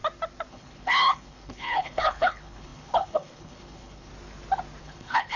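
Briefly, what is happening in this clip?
A woman laughing hard in bursts.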